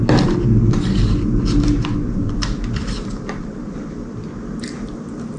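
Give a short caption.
Close-up chewing of berry pie, with a few sharp clinks of a metal fork against the pie dish as bites are cut.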